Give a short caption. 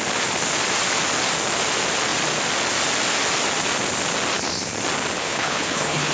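CNC laser cutting machine cutting sheet metal.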